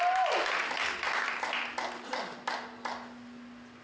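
Audience applauding, the clapping thinning out to scattered claps and fading away over the last couple of seconds.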